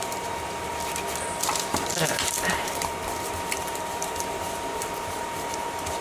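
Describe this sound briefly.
Paper rustling and crinkling in short, scattered bursts as glued paper is handled and pressed down by hand, over a faint steady tone.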